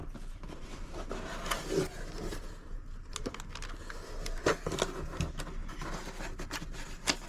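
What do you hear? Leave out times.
Handling noise as a cardboard gun box is opened and a handgun is lifted out: scattered clicks, knocks and scraping of metal and cardboard.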